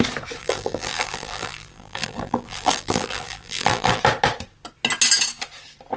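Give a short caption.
Raw potato sticks being tossed and mixed by hand with dry flour and spices in a plastic container.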